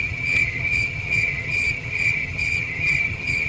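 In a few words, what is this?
chirp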